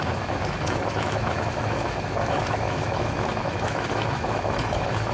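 A pot of meat cooking on the stove gives a steady bubbling crackle with many small ticks.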